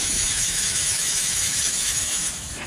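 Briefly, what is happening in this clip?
Ice-fishing reel being cranked to bring in a fish, a steady mechanical whirring with a clicky, hissing texture.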